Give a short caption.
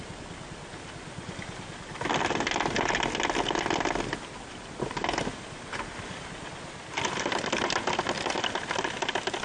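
Irregular bursts of rattling and scraping as a skipjack tuna is hauled aboard by handline and handled in a small boat.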